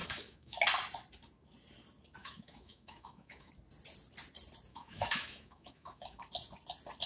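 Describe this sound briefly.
A large dog lapping water from a bowl: a long, fast run of wet laps.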